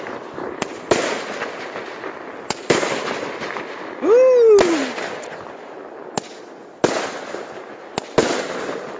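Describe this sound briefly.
Thunderking salute fireworks battery firing its shots in sequence.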